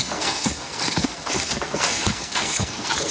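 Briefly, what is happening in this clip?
Team of Belgian draft horses pulling a wagon, their hooves clip-clopping on a dirt track, with a steady clinking and rattling of harness and wagon.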